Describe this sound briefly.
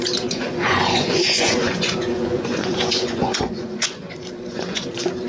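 Close-up eating sounds.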